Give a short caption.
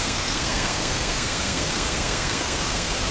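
Steady static hiss, even and unchanging throughout, with no other sound on top.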